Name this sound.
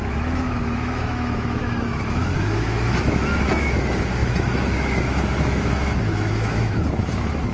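wheel loader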